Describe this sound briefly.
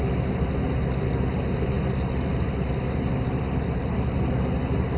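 Fishing boat's engine running steadily under a constant rushing noise of wind and water along the hull.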